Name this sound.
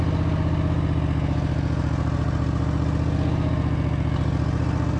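mower engine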